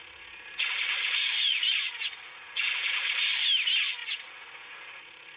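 Lightsaber sound board playing its effects through a small speaker: a low steady saber hum, broken twice by loud hissing crackles with falling whistling sweeps, each lasting about a second and a half.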